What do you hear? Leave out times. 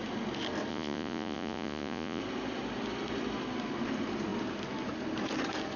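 Scania N230UD double-decker bus's five-cylinder diesel engine running, heard from inside the passenger saloon, its pitch rising and falling as the bus drives. Loose interior panels and windows rattle and click over it.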